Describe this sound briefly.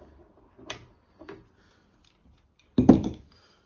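Metal clicks and clinks of a socket wrench and sockets being worked on the lawnmower's bolts, in short irregular clusters.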